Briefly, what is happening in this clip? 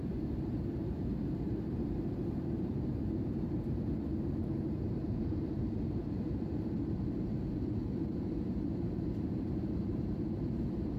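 Steady airliner cabin noise at a window seat in flight: turbofan engines and rushing air making an even, low rumble.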